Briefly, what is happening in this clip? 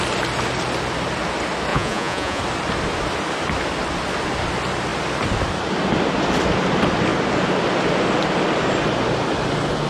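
Shallow river water running steadily over a rocky riffle.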